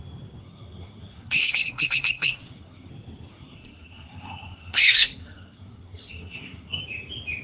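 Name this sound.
leafbird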